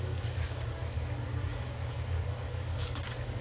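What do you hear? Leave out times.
Steady low rumble throughout, with a few faint ticks.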